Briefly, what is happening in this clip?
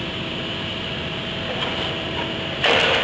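Steady mechanical hum with a few sharp knocks and clinks as a heavy steel grain-dryer trunnion roller is lowered from a forklift onto wooden blocks.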